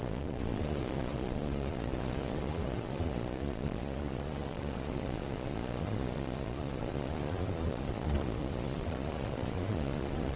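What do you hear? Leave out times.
Wind rushing and buffeting over the microphone of a camera riding on a Raptor RC glider in flight.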